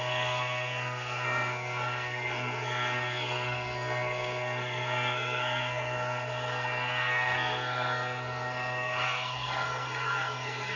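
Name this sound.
heat gun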